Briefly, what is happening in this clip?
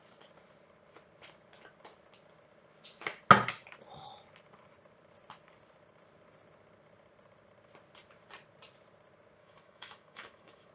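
Tarot cards shuffled by hand: soft, irregular card clicks.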